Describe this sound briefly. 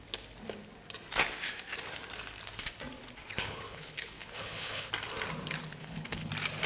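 Close-up eating sounds.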